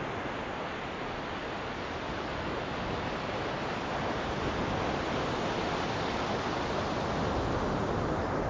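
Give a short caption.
Sea surf breaking and washing up a flat sandy beach: a steady rushing that slowly swells and eases as the waves come in. Wind buffets the microphone with a low rumble underneath.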